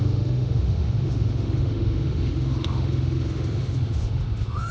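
Steady low mechanical rumble of a running motor, with a short high chirp about three seconds in and a brief rising squeak near the end.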